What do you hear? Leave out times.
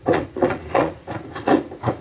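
Screw being driven by hand into the wood of a box.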